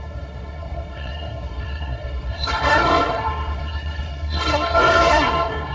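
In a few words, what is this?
locomotive horn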